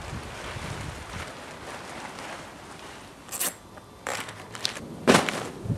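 Plastic tarp rustling and crinkling as it is handled. From about three and a half seconds in come a few sharp clicks and snaps, the loudest near the end.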